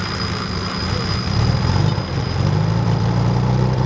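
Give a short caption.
Off-road 4x4's engine running steadily at low revs.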